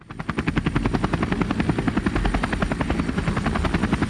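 Helicopter rotor chopping with a rapid even beat of about eight pulses a second over a low rumble, starting abruptly just after the beginning.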